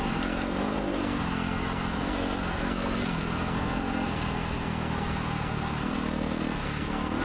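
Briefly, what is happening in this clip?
Dirt bike engine running hard as it is ridden, its pitch rising and falling over and over with the throttle and gear changes.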